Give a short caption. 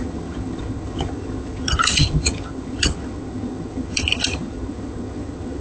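Computer keyboard being typed on in short bursts of keystrokes with pauses between them.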